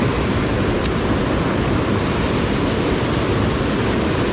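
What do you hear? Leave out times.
Mountain stream rushing steadily down a steep rocky cascade, a constant loud wash of whitewater.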